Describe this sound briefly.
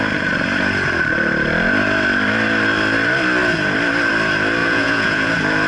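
Dirt bike engine revving up and down on a climb up a rutted dirt trail, its pitch rising and falling with the throttle, heard close up from a helmet-mounted camera.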